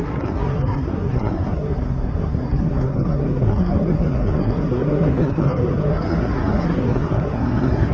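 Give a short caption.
Thunder Roadster race car's engine running hard at racing speed, heard through an onboard camera with heavy wind and road noise.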